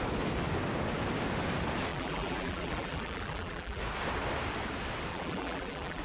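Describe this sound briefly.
Ocean surf breaking on a sandy beach, the wash swelling and easing as each wave comes in, with wind on the microphone.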